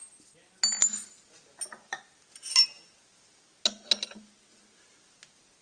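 Steel spanner and tools clinking and knocking against the milling machine table as they are moved and set down: a string of sharp metal clinks over the first four and a half seconds.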